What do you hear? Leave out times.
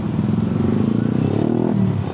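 Motorcycle traffic: several small motorcycle engines accelerating past.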